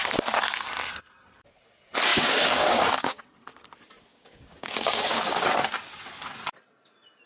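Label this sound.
crushing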